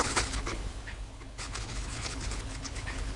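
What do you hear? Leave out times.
Cloth rustling in soft swells as a kitten scrabbles and paws on a jacket and a hand moves over the fabric.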